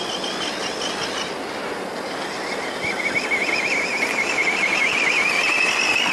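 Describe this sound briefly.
Quanum Skull Crusher RC monster truck's brushless electric motor and geartrain whining, the pitch rising and falling with the throttle and the sound fading and coming back as the truck drives off and returns.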